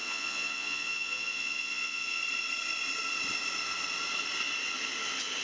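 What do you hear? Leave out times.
Thameslink Class 700 electric multiple unit pulling away from the platform and running past, with a steady high whine over the rumble of its carriages.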